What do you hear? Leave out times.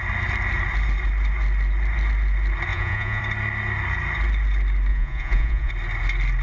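A 2017 Polaris RZR Turbo side-by-side's turbocharged twin-cylinder engine running hard under way. It rises and falls as the throttle is worked.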